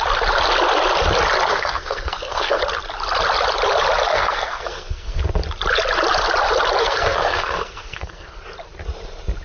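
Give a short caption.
River water splashing and gurgling in uneven swells, about six of them, as a big flathead catfish is held in the water over the side of an aluminium boat.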